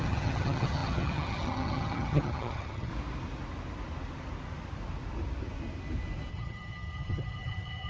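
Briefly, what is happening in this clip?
Road traffic crossing the tracks.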